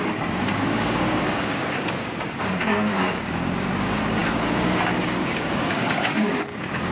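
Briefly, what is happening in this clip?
Diesel engine of a JCB 3DX backhoe loader running under load as it pushes and levels dirt with its front bucket, its revs rising and falling again and again. A few sharp clanks from the machine stand out above the engine.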